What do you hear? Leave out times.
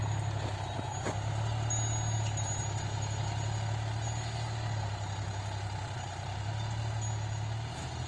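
John Deere 5210 tractor's three-cylinder diesel engine running under load while it pulls a tine cultivator through the soil.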